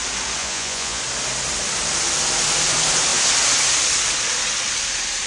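Hiss and rush of spray as a minibus drives through deep floodwater, swelling about two and a half to three and a half seconds in as it passes close.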